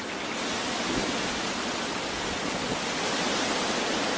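Steady, even hiss of water, as heard in a wet rainforest.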